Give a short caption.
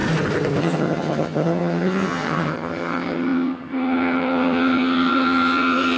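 A succession of rally cars driven flat out on a tarmac stage, their engines revving hard and rising and falling in pitch through gear changes and lifts off the throttle.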